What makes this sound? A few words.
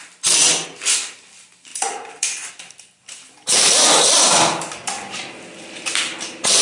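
power tool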